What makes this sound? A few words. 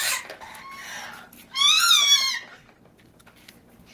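baby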